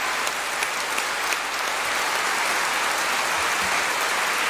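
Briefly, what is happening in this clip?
A large crowd applauding steadily.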